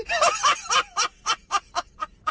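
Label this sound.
laughter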